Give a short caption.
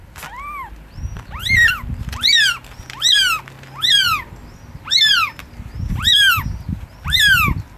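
Kittens about five to six days old mewing.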